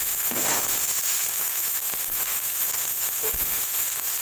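Sliced onions sizzling as they hit hot mustard oil with golden-brown cumin seeds in a frying pan, a steady hiss, with a few light knocks partway through.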